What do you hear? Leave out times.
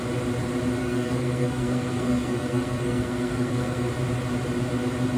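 A steady machine hum with several fixed tones, like a small fan or motor running, unchanged throughout.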